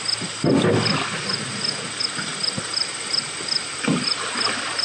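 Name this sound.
footsteps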